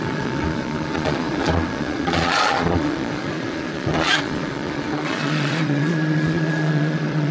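3D printer running a print, its stepper motors giving a steady whir of pitched tones that drops to a lower pitch about five seconds in, with two short rushing sounds in the middle.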